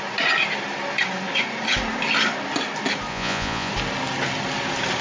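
Scrambled eggs frying in hot oil in a non-stick frying pan, sizzling steadily, with sharp clicks and scrapes of a fork against the pan during the first three seconds and a few dull thuds later on.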